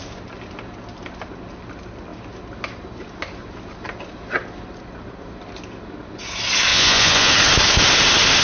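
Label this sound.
hiss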